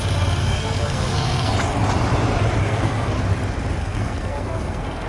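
Steady road traffic noise from cars driving along a multi-lane street, a continuous wash with a low hum underneath.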